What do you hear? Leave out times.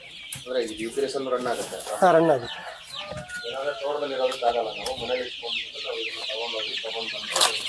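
A flock of young chickens peeping and clucking: a dense chorus of high cheeps with lower, wavering calls coming and going over it.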